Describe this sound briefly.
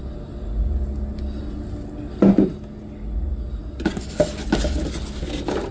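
Hands handling unboxing items, a plastic spool of braided line and a cardboard reel box: a few short knocks as things are set down or picked up.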